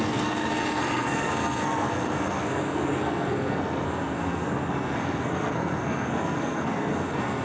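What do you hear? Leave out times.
BNSF coal train passing overhead.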